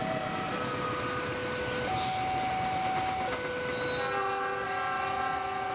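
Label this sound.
level crossing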